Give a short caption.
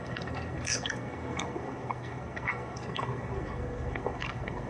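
A person chewing fried chicken, with scattered short crunches and wet mouth clicks over a faint steady low hum.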